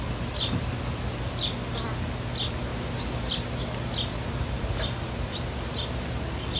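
Short high chirps from an unseen animal, recurring irregularly about one to two times a second, over a low steady hum.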